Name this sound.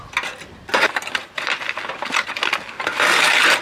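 aluminium foil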